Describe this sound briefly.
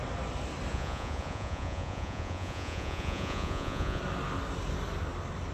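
Steady low rumble of outdoor city background noise, with no train passing.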